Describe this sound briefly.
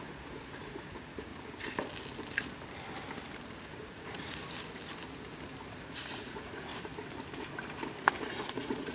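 Wood-ember cooking fire crackling with scattered small pops, and a faint sizzle of juices from a glazed duck roasting on a stick over the coals.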